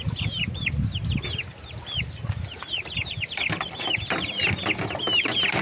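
Half-grown chicks peeping over and over: short high chirps that fall in pitch, several a second. A few light knocks in the second half.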